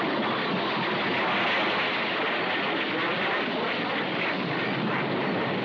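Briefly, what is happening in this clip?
Continuous din of battle sound.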